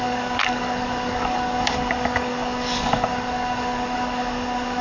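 Steady hum of the Tektronix TDS 340 oscilloscope's cooling fan running after power-up, with a few light clicks over it, the loudest about half a second in and another sharp one near two seconds.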